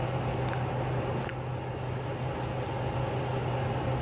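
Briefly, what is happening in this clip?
A steady mechanical hum with faint rustles and clicks of puppies' paws moving over wood-chip mulch.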